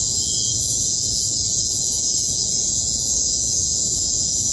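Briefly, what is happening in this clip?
Rainforest insect chorus at night: crickets and other insects trilling steadily at a high pitch, the highest voice pulsing slowly.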